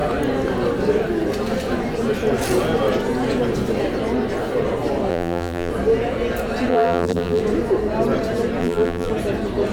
A pause in the Montesquieu auditoire, students are joking everywhere.
Belgium, 11 March 2016